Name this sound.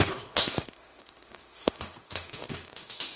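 handling noise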